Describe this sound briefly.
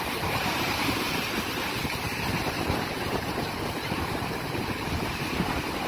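Sea waves washing and breaking close by, a steady rushing noise. A few brief high chirps sound over it.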